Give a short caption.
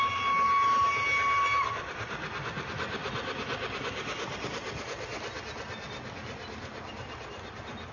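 A model locomotive's DCC sound decoder playing running sounds through its onboard speaker as the train moves with its coaches, with steady rail and engine noise and a rhythmic clatter.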